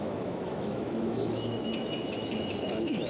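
Outdoor background noise: a steady low rumble with a hum that comes and goes, and in the second half a thin, steady high whistle that ends in a rising sweep.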